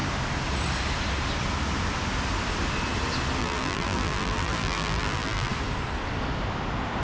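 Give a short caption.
Steady road traffic from a busy street below, a constant rumble of engines and tyres.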